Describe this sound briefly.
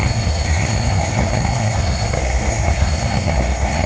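Diesel locomotive engine running steadily with a strong low drone.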